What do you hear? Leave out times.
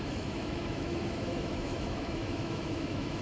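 Steady machinery noise with a constant low hum, even and unchanging, with no sudden events.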